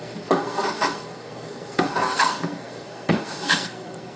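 Hand plane shaving the edges of a wooden box: about six quick strokes in loose pairs, each a short rasping swish of the blade cutting wood.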